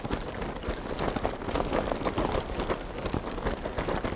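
Loaded bicycle jolting over a rough cobblestone road: a continuous dense rattle and clatter of tyres, frame and bags on the stones, with no let-up.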